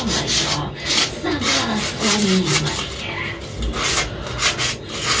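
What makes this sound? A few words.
tile scrubbing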